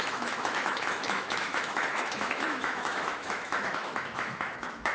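Audience applauding, many hands clapping at once, which dies away sharply near the end.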